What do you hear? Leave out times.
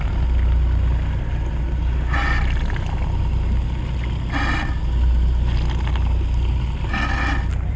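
Fishing boat's engine running as a steady low rumble.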